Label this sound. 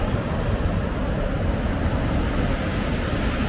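ocean waves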